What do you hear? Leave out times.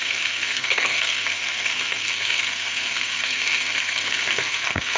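Chicken wings sizzling steadily as they fry in a non-stick wok, with occasional scrapes and knocks of a wooden spatula stirring them.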